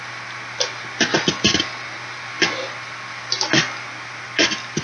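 Computer mouse clicking: about a dozen faint, sharp clicks in irregular clusters.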